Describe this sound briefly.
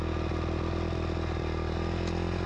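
Motorcycle engine running again after a repair to its ignition wiring.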